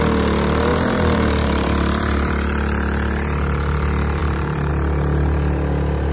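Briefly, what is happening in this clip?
Small single-cylinder GX200-clone engine on a longtail surface-drive boat motor, running steadily.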